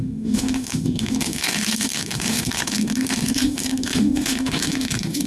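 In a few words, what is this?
foil wrapper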